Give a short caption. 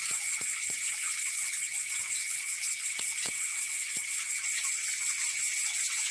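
Steady chorus of night insects: a continuous high trill with a higher, pulsing one above it, with scattered light clicks and rustles.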